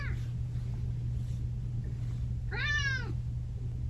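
A long-haired tabby cat meowing twice: a short falling meow right at the start and a longer, rising-then-falling meow about three seconds in. A steady low hum sits underneath.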